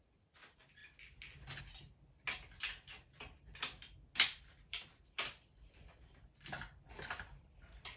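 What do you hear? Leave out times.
Hard plastic Playmobil track pieces and level-crossing parts being handled and snapped together: irregular clicks, taps and rattles of plastic on plastic.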